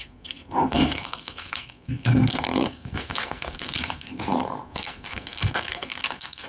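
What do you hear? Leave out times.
Fluffy slime being pulled apart and squeezed by hand, making dense crackling and tearing sounds.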